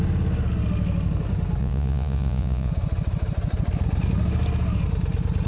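Yamaha V-Star 1300's V-twin engine running at low revs with a steady pulsing beat while the motorcycle rolls slowly.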